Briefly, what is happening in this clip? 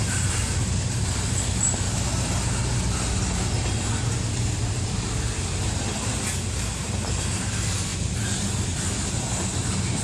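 Freight train passing close by, with a steady rumble and hiss of steel wheels on the rails as the cars roll past.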